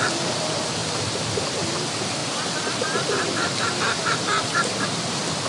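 Birds calling: a couple of short calls at the start, then a quick run of about eight short calls around the middle, over a steady background hiss.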